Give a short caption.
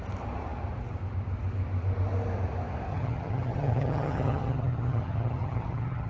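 A motor vehicle engine running with a low hum.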